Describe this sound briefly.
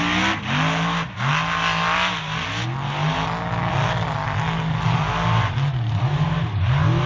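Lifted Chevy mud truck's engine revving hard, its pitch rising and falling over and over as the truck churns through mud.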